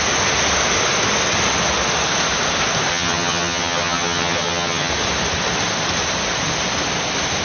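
White-water river rapids rushing over rocks in a steady, unbroken wash of noise.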